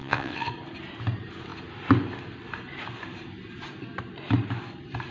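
Hands working pizza dough on a floured countertop: a scattered series of soft thumps and light knocks, the sharpest about halfway through.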